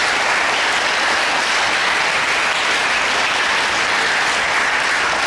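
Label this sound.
applause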